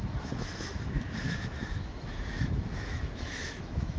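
A crow cawing several times at a distance, over a steady low outdoor rumble of wind and city traffic.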